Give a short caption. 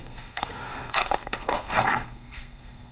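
A flake of burley pipe tobacco being broken up and rubbed out between the fingers: faint, scattered dry crackles and rustles.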